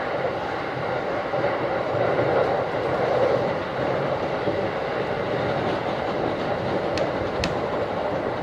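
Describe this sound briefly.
JR Saikyo Line electric commuter train running at speed, heard from the front of the lead car: steady rolling noise with a few sharp clicks from the wheels and rails.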